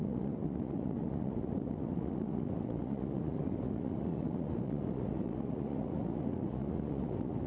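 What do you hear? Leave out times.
Wind rushing over the camera microphone of a paraglider in flight, a steady low rush with no engine note.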